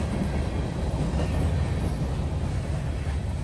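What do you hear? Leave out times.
Freight railcars rolling on the track: a steady low rumble.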